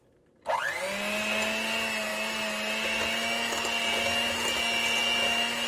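Electric hand mixer starting under half a second in, its whine rising quickly to speed, then running steadily as its twin beaters whisk a thick egg and Nutella mixture in a glass bowl.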